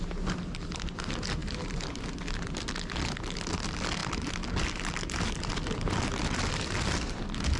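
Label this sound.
rustling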